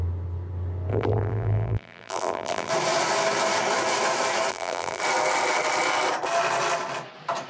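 Three-jaw lathe chuck being worked with its chuck key: the scroll and jaws give a dense metallic rattling and grinding from about one and a half seconds in for roughly five seconds. Near the end there are a few shorter knocks as the steel blank goes into the jaws. A low steady hum comes before this.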